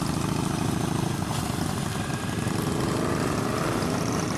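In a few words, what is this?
motorcycle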